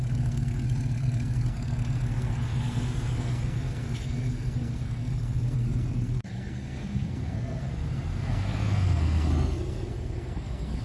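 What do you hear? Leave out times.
Steady low drone of a car driving, with engine and road noise.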